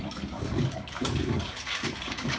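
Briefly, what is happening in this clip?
A puppy eating dry kibble from a steel bowl: rapid, irregular crunching and clicking.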